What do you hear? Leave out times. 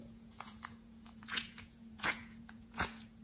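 Thick glossy slime being squeezed, pinched and peeled out of plastic moulds by hand.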